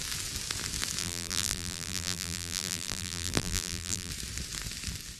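Steak sizzling on a wire grill over an open wood campfire, the fire crackling steadily, with one sharp pop about three seconds in. The sound fades near the end.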